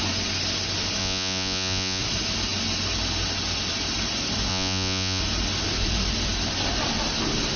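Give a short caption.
CO2 laser cutting machine at work: a steady hiss of its air-assist blower and exhaust fan over a low hum.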